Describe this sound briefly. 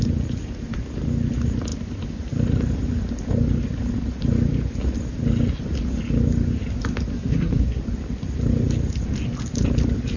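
Domestic cat purring faintly and steadily, with a regular pulsing rhythm.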